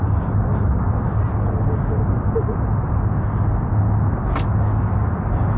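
Steady low rumble of outdoor background noise, with one sharp click a little under four and a half seconds in.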